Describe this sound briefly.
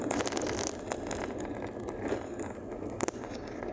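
A vehicle driving over a rough, potholed dirt road: steady tyre and road rumble with frequent knocks and rattles as it jolts over the uneven surface.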